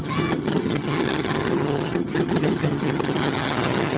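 Fireworks display: a rapid, irregular run of bangs and crackling shell bursts over a continuous low rumble, with people's voices underneath.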